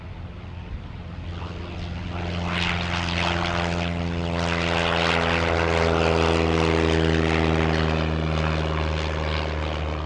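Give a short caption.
Piper Cherokee Archer single-engine propeller plane at full power on its takeoff roll.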